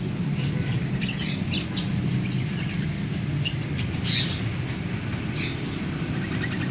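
Caged songbirds in a bird shop chirping in short, scattered calls over a low, steady background rumble.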